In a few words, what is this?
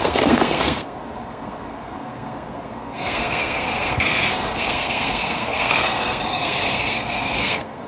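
backpack, pencil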